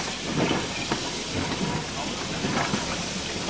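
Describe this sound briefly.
Small saddle-tank steam locomotive moving slowly over the yard trackwork, with a steady hiss of escaping steam and scattered irregular clanks and clicks from its wheels on the rails and points.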